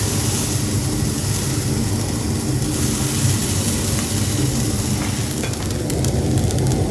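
Pancake batter sizzling faintly in a hot frying pan, over a steady low hum. A few light clicks come near the end.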